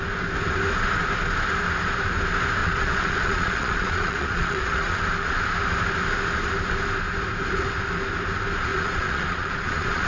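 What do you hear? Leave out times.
Honda sport motorcycle cruising at steady freeway speed: a constant engine drone under heavy wind rush on a helmet-mounted microphone.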